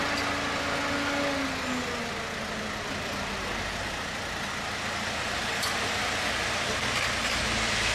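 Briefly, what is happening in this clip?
A vehicle engine running over steady street noise; its note holds steady.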